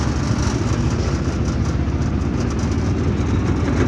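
Moving two-wheeler's engine running steadily, with road noise and wind rumble on the microphone.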